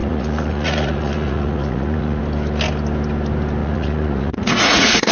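Coolant draining out of the radiator into a plastic bowl, over a steady low hum, with a few faint ticks. About four and a half seconds in, a loud rushing splash takes over for about a second.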